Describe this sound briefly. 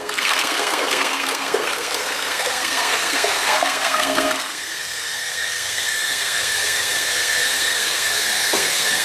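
An American Standard tank toilet flushing.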